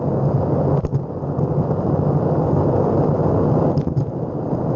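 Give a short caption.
Electric skateboard rolling fast over rough asphalt: a loud, steady road rumble from the wheels, with a few sharp knocks from bumps and cracks in the pavement.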